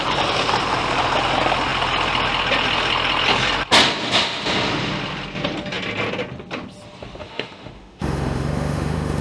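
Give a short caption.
Pressure washer running with a steady hum and the hiss of its spray, rinsing self-etching metal prep off a steel trailer frame.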